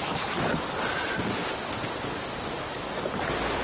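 Stiff cardboard panels of a Kartent cardboard tent being bent and pushed into place, rustling and scraping, mixed with footsteps shifting in dry fallen leaves. The handling noises come in quick clusters in the first second and again near the end.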